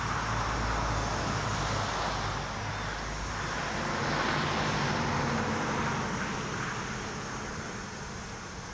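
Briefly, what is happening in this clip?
Road traffic going by.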